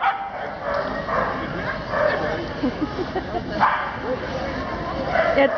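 Several dogs barking and yipping in short bursts over the chatter of a crowd.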